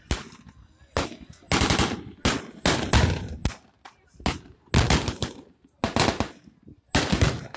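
Blank gunfire and pyrotechnic blasts: irregular single shots mixed with short rapid runs of shots like a machine gun firing. The loudest bang comes right at the start.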